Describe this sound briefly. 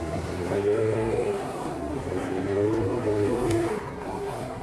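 Two-stroke scooter engines revving on the move, the pitch rising and easing off in several surges.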